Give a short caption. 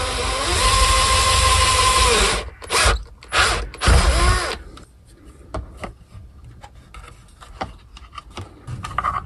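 Hands working plastic and metal parts of a small belt drive: a toothed belt, pulleys and a small stepper motor are rubbed, scraped and clicked together as they are fitted.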